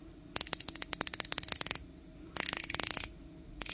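Heritor Edgard dive watch's rotating bezel being turned by hand in three quick runs, each a rapid string of even ratcheting clicks with firm resistance and no sponginess.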